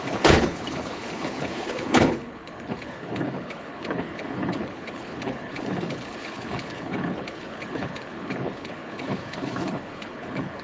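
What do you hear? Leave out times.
Rain falling steadily on a stopped car, heard from inside the cabin.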